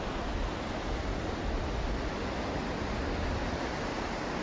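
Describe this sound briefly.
Steady rush of sea surf washing onto the beach, with a low rumble of wind on the microphone.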